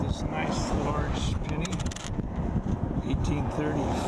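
Wind rumbling on the microphone, with a burst of crackling handling noise in the middle.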